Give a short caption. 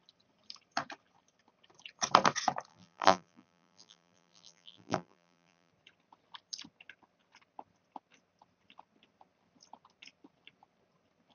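A person eating a boxed bento lunch with chopsticks close to the microphone: scattered chewing and biting noises and small clicks.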